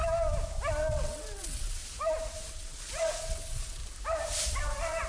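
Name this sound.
dog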